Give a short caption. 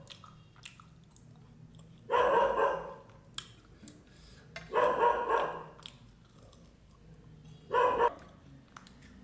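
Soft chewing and mouth clicks.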